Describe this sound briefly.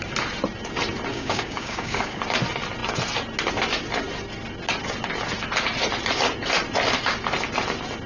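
Origami paper being handled and creased by hand: scattered crisp rustles and crackles as the folded paper is opened out and flattened again.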